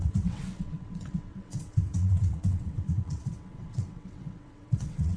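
Typing on a computer keyboard: irregular keystrokes in quick runs, with a short pause partway through.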